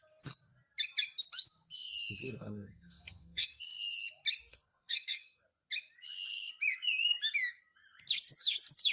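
Brown-chested jungle flycatcher (sikatan rimba dada coklat) singing loudly: short varied whistled phrases and trills, ending in a fast run of falling notes near the end.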